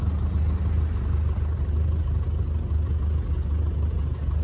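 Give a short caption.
Antique farm tractor engines running in a steady low drone.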